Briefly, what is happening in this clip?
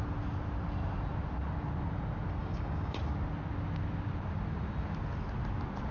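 Tennis balls struck by racquets on a hard court, heard as scattered sharp pops over a continuous low rumble.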